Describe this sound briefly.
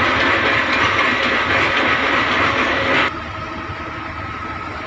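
Heavy construction machinery working hard.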